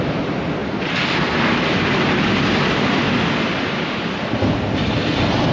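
Gentle ocean surf washing onto the beach as a steady rush of noise. One wave swells about a second in and eases off, and another builds near the end.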